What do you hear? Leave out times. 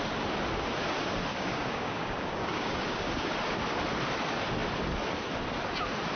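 Whitewater rushing and churning through a creek rapid, heard from a kayak running it, with splashing and irregular low thumps on the microphone.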